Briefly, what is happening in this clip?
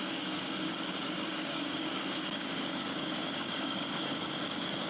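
KitchenAid 5-cup food chopper's motor running steadily at full speed with a whine, pureeing steamed cauliflower into mash.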